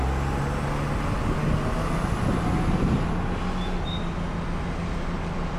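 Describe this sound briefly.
Fire engine's diesel engine running as the truck drives, its pitch stepping up and down a few times with gear changes.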